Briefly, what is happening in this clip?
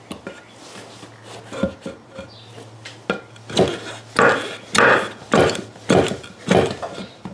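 Wooden 2x4 knocking against vise-grip pliers clamped on a lawn-tractor tire rim as it is pumped by foot to break the tire's bead, with metallic clanks of the pliers.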